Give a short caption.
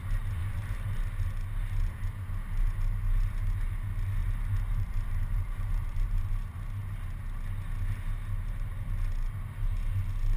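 City bus driving, heard through a camera suction-mounted on its front: an unsteady low rumble of engine, road and wind.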